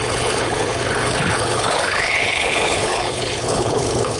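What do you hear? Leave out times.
Drill press with a hollow-chisel mortising attachment running and boring square mortises into a teak rail; the drill bit cuts the hole while the square chisel pares it square.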